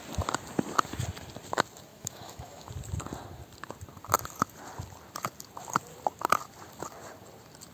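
A dog chewing and crunching raw beef brisket rib bones, an irregular run of wet bites and sharp cracks of bone, with several louder cracks in the second half.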